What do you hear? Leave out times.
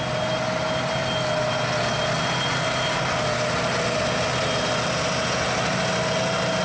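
John Deere 8R-series tractor's diesel engine running steadily under the heavy load of ploughing with a mounted reversible plough, with a steady high whine over the engine note.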